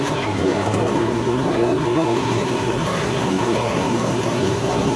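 Sport-bike engine running at steady high revs under held throttle while the rider pulls a wheelie, with short rises and falls in pitch.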